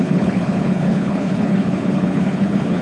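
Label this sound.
fan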